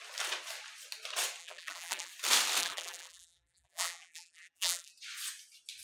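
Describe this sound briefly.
Papers rustling and crinkling as they are handled and sorted.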